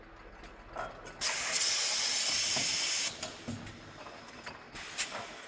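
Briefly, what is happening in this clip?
Automatic triblock beer bottling machine (rinser, filler and capper) running.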